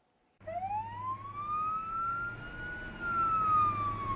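Ambulance siren wailing: starting about half a second in, one slow rise in pitch over about two seconds, then a slower fall, over a low engine hum.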